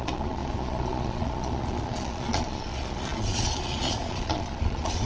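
A wooden spatula scraping and tapping on an iron dosa griddle as toasting sandwiches are turned over, a few short scrapes and clicks over a steady low hum and hiss.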